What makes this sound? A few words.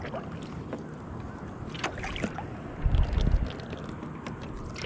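kayak paddle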